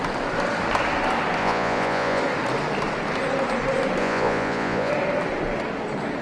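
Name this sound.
applause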